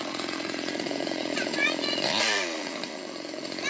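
Two-stroke chainsaw engine idling steadily, with a brief shift in pitch a little past halfway.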